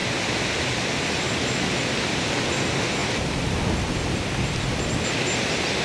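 Soft, steady rushing hiss of a huge flock of starlings in flight, with faint high chirps over it; the tone shifts slightly a couple of times.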